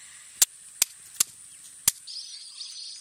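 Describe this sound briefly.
Steady high-pitched insect chorus.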